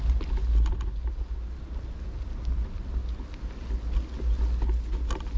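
Wind buffeting the microphone as a heavy low rumble, with scattered light clicks and rattles and one sharper click near the end.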